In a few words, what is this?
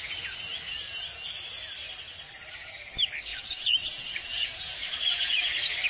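birds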